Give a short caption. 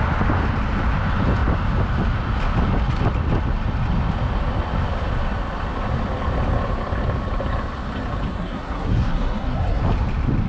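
Road traffic noise, with cars and trucks passing in the next lane. Steady, fluttering wind noise on the microphone of a camera carried on a moving bicycle runs underneath it.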